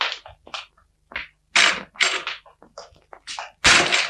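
Footsteps and scuffling on a hard floor: a string of short, irregular knocks and scuffs, with one louder sharp knock near the end.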